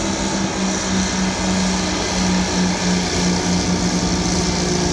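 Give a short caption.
Euclid TC-12 crawler dozer's twin Detroit Diesel 6-71 two-stroke engines running under load as it pushes dirt. The engine note steps up and down several times, with a throbbing pulse at times.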